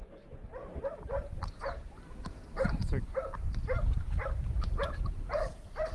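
Hunting dogs barking in a steady run of short barks, about two to three a second, starting about half a second in, on a boar hunt. A low rumble sits underneath from about two and a half seconds in.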